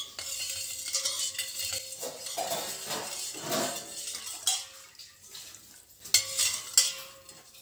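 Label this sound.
spoon stirring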